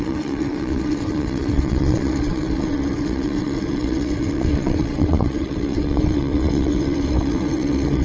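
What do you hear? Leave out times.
Airbus A380's four jet engines on approach, a distant rumble that grows slowly louder, over a steady hum and wind buffeting the microphone. One short knock comes late on.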